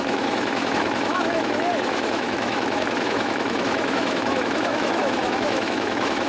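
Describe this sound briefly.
Small stationary diesel engine of a concrete mixer running steadily, a fast, even chugging, with voices faintly behind it.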